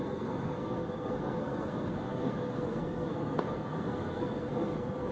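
Cabin noise of a jet airliner descending to land, heard from a window seat over the wing: a steady rush of turbofan engine and airflow with a constant hum.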